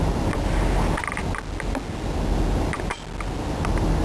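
Scattered sharp clicks and ticks, with a quick rattle of them a little over a second in, over a steady low hum.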